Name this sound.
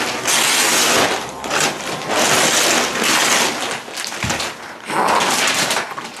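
wrapping paper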